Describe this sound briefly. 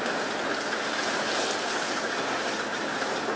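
Steady rushing hiss of water spray and sea along the side of a pole-and-line tuna boat, with the boat's machinery running underneath and a few faint knocks.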